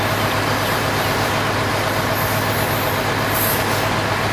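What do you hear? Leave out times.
Remote-control toy excavator running, a steady hum with a constant low drone.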